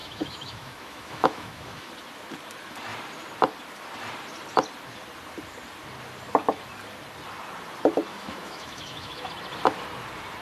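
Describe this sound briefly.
About ten short, sharp knocks at uneven intervals, a couple of them in quick pairs, over a steady outdoor background.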